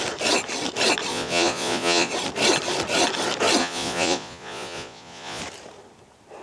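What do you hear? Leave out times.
Silky Big Boy 2000 Outback Edition folding pruning saw cutting through a fallen willow log in quick, even back-and-forth rasping strokes.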